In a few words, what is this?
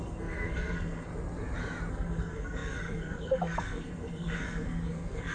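bird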